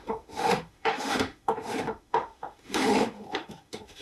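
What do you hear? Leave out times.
Spokeshave cutting green black walnut.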